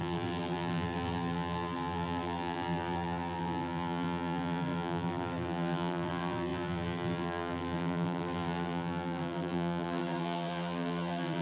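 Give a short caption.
Monster truck engines running under load as one lifted truck tows a stuck pickup out of a mud hole, the engine note rising and falling a few times as they rev.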